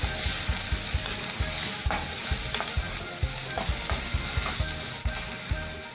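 Chopped onions sizzling in hot sunflower oil in a steel pan, stirred with a metal spoon that clicks and scrapes against the pan a few times. The onions are being cooked only until they wilt, not browned. The sound dips briefly near the end.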